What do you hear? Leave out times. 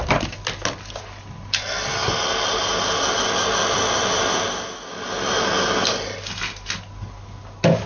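Handheld craft heat tool drying gilding glue.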